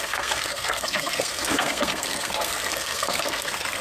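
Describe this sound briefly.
Fish pieces frying in hot oil in a wok: a steady, dense crackling sizzle as a wooden spoon ladles the oil over them.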